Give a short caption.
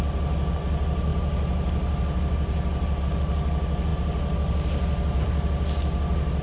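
A fishing boat's engine running steadily: a constant low drone with a thin, unchanging whine above it.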